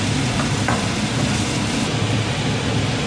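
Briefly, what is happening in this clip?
Mushrooms and shrimp sizzling in a nonstick wok as they are stirred.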